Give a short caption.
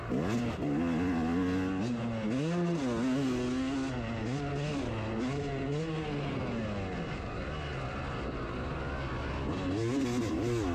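Yamaha YZ250 two-stroke dirt bike engine ridden hard.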